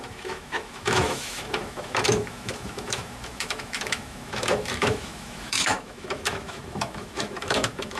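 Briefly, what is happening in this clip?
Plastic rear cover of an HP Pro 3420 all-in-one computer being pried and worked loose: an irregular run of clicks, snaps and knocks as its latches give and the panel is handled.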